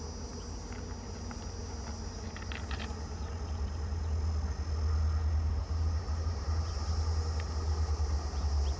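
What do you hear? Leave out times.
Twin EMD WDG-4 diesel locomotives hauling a freight train approach with a low engine rumble that slowly grows louder.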